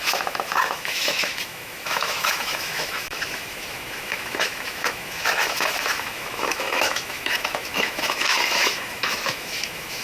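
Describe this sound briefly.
Light handling of cardboard packaging: scattered taps, clicks and rustling crinkles as a slim cardboard cosmetics box is opened and a foundation tube is slid out.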